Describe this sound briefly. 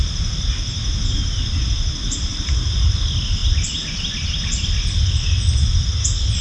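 A steady, high insect chorus in two even bands, with a low rumble underneath and a few short, high chirps scattered through it.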